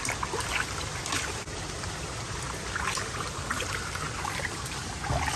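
Water trickling and dripping in a shallow plastic wading pool, with a few faint splashes and drips scattered through a steady wash.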